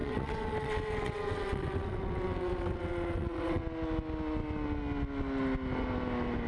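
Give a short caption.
Engine sounds from successive onboard clips.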